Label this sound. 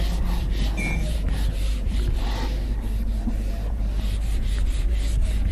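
whiteboard eraser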